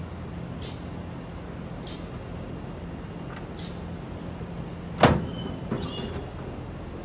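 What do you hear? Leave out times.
Sheet-metal service panel being taken off a Daikin outdoor air-conditioning unit: a few faint small ticks.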